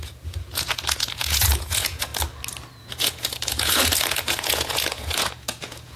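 A Magic: The Gathering draft booster pack's foil wrapper being torn open and crinkled: a run of irregular crackles and rips, loudest around one and a half seconds in and again around three and a half to four and a half seconds in.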